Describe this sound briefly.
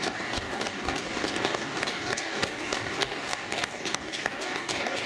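A small audience applauding with many quick, uneven claps.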